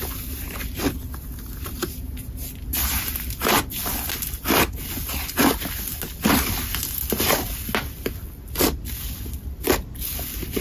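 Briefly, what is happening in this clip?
Thick cloud cream slime with soft clay mixed in, being stretched, folded and pressed by hand, giving off irregular crackling sizzles.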